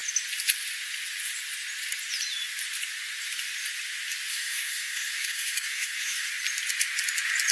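Birds feeding on scattered seed: scattered sharp clicks and a few short high chirps, one of them a quick falling chirp about two and a half seconds in, over a faint steady hiss.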